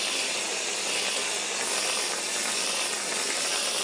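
Aerosol can of light whipped cream spraying cream out in a continuous loud hiss.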